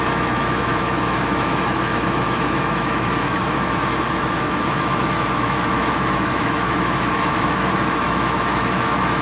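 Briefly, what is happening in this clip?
Heavy engine running steadily, typical of fire apparatus at a working house fire.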